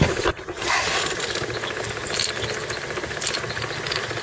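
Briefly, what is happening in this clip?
Knocks and rattles in a small boat as a hooked bass is landed and handled on the line.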